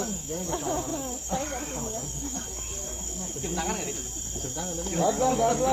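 A steady high-pitched insect drone runs throughout, with people's voices talking underneath.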